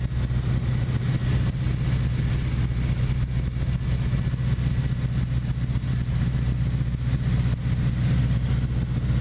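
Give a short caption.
Engine and propeller of a light single-engine high-wing airplane droning steadily in cruise, heard from inside the cockpit.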